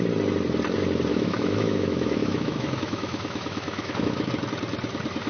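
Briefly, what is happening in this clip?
Isuzu 4HL1 four-cylinder diesel engine revved from the throttle.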